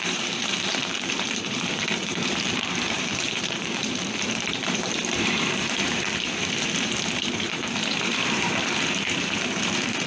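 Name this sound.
frying food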